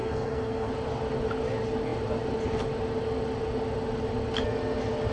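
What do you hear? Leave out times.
Steady room hum with a constant mid-pitched tone, like a fan or air conditioner, with a few faint ticks as trading cards are thumbed through a stack.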